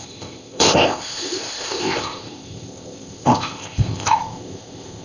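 A knock about half a second in, then water running for about a second and a half, followed by a couple of light kitchenware clicks.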